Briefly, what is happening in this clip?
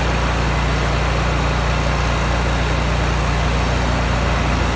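Walker riding mower's engine running steadily while its high-dump grass catcher is lifted.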